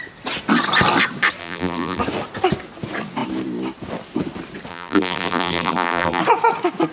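Japanese macaques (snow monkeys) calling. There are two bouts of loud, harsh calls, one about half a second in and another from about four and a half seconds in, with a short lower-pitched call between them.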